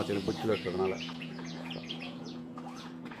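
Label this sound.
birds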